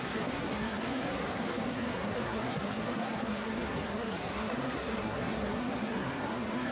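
Cigarette Racing speedboat's engines running at low speed, a steady drone with a constant hum.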